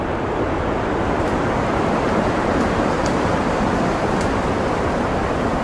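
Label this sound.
wind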